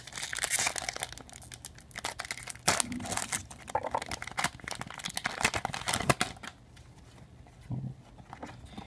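Foil Pokémon booster pack wrapper being torn open by hand, crinkling and crackling for several seconds. After that come a few softer rustles as the cards are drawn out.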